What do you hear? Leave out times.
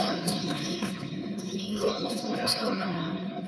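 Basketball game in a gym: many short, high squeaks of sneakers on the hardwood court, a few sharp knocks, and voices in the background.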